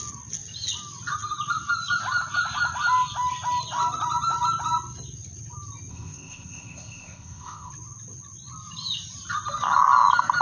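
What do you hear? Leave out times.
Male zebra dove cooing.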